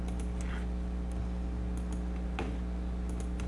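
Computer mouse clicking twice, about two and a half seconds in and near the end, with a few fainter ticks, over a steady low electrical hum.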